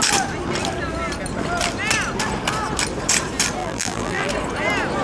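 Drill rifles being slapped, spun and caught by two cadets in a tandem armed drill routine: a run of sharp, irregular clacks, the loudest a little before half a second in and around the middle, over the murmur of spectators.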